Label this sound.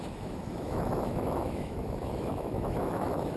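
wind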